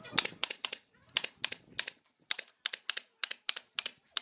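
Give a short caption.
Nail gun firing nails into pine pallet boards.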